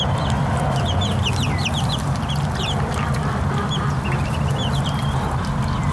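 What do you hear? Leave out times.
Muscovy ducklings and chicks peeping, many short high cheeps scattered throughout, over a steady rush of water running from a hose into their puddle.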